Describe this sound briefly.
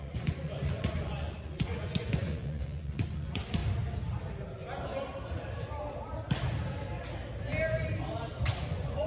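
Volleyballs hitting and bouncing on a hardwood gym floor, with repeated sharp impacts, amid players' voices echoing in a large hall.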